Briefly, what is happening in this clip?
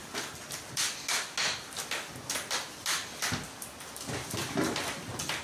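Irregular light knocks, taps and rustles of hand puppets being jostled against each other and the wooden frame of a puppet theatre.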